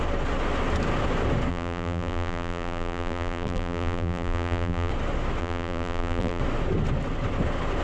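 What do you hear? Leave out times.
Heavy rain pattering on a car's roof and windshield, heard from inside the cabin: a steady, dense patter of drops.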